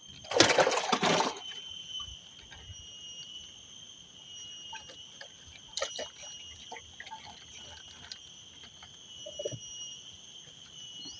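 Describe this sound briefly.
Steady high-pitched insect trilling, a continuous chorus with a faint pulse.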